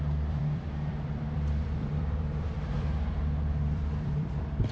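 A boat's motor running steadily at low trolling speed, a low, even drone heard from on board. A short knock near the end.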